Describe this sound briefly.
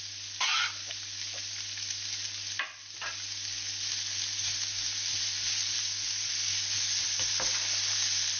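Minced garlic sizzling in olive oil in a nonstick frying pan. Diced onion is added.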